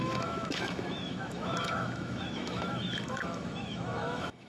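Birds calling in the background, many short curved calls, with one sharp knock about a second in. The sound cuts off suddenly near the end.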